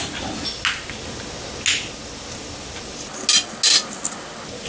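Light plastic clicks and taps as a small 9-gram hobby servo is pushed and seated into a 3D-printed plastic mount; about five sharp, separate clicks spaced out with quiet between.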